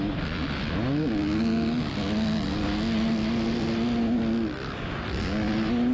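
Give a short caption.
Suzuki RM250 two-stroke single-cylinder motocross engine under hard riding, its pitch rising and falling again and again as the throttle is opened and shut and the gears are worked.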